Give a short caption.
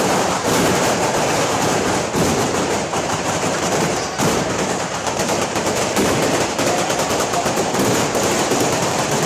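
A batteria, a long string of firecrackers laid along a street, going off in a dense, steady rattle of rapid bangs.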